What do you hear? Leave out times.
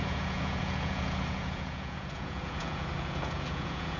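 Laverda 3600 combine harvester, converted to a straw chopper, running with its engine and machinery droning steadily.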